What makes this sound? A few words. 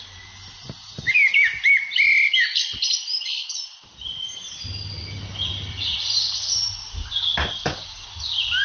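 bird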